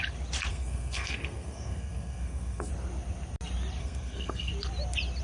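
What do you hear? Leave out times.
Wild birds chirping and calling.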